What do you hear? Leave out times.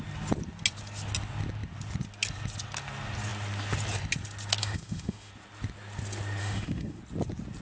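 Aluminium-carbon arrows being pulled from a foam archery target and rattling together in the hand, short clicks and clatters over a steady low hum.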